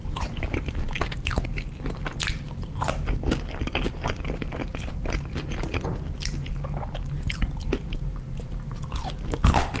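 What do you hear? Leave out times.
A person chewing and crunching fried food close to the microphone: french fries.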